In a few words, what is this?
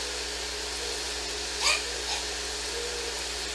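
dog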